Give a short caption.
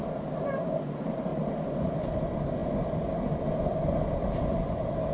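Steady hum of a stationary 651-series electric train heard from inside the car, its onboard equipment running with a constant mid-pitched drone over a low rumble.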